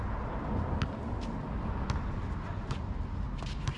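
Outdoor basketball court ambience: a steady low rumble with a handful of sharp taps and scuffs from players' sneakers and the ball on the asphalt.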